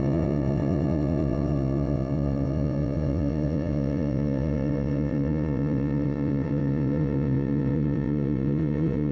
Sound effects > Other
Spooky Ambience
Here's an eerie sounding recording of me making a dry inhaling sound into my Blue Yeti. I then paulstretched it and layered it for extra spookiness!
spooky, ambience